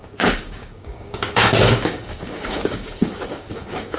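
Packaging being handled and opened: two loud, sudden bursts of rustling or tearing, about half a second and just under two seconds in, then quieter handling noises.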